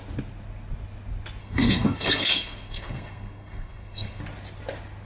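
Kittens play-fighting on cardboard and a tiled floor: quick scratches, taps and scuffles of paws and claws, busiest about one and a half to two and a half seconds in.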